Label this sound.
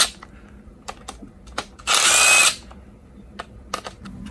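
power driver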